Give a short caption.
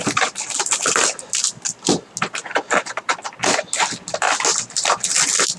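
Trading-card boxes being unwrapped and opened by hand: wrapping torn off with crackling and crinkling, among irregular knocks of cardboard boxes and lids being handled.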